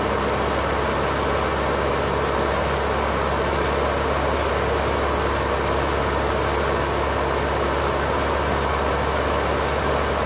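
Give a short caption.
Cessna 152's four-cylinder Lycoming engine and propeller running at a steady pace in flight, heard from inside the cabin as a constant drone.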